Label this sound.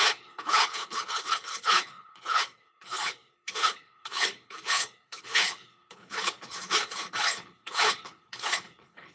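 metal file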